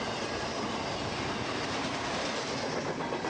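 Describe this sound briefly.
A BNSF train's cars rolling past at track side, a steady loud rumble with repeated clacks as the wheels cross rail joints.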